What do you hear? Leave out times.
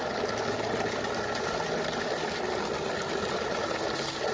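A stream of water pouring steadily into a plastic tub already full of water, giving a loud, even splashing rush.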